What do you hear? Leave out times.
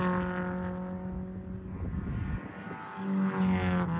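Race car engines at full throttle on the circuit, rising in pitch through the gears.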